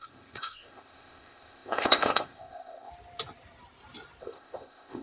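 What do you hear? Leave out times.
Hand tools clattering on a workbench.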